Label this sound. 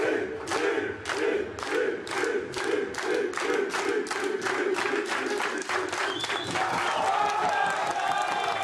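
chanting crowd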